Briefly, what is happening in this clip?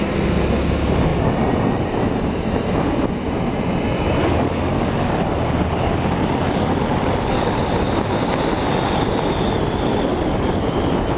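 Yamaha motorcycle engine running at road speed, with heavy wind rush and road rumble over the camera microphone.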